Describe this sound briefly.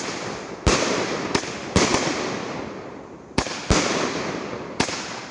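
A 19-shot, 200-gram daytime smoke cake firework firing.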